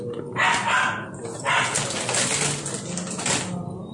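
Plastic flour packet crinkling and rustling as maida is poured from it into a glass bowl and the packet is put aside. It comes as two rustles, a short one about half a second in and a longer one around two seconds in.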